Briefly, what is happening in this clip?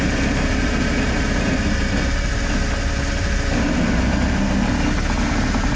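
Off-road vehicle's engine running at low revs as it crawls slowly over slickrock, with a steady deep rumble. A few sharp clicks come through along the way.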